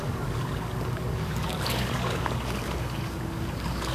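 Lakeshore ambience: a low steady rumble with faint lapping of small waves against the shore.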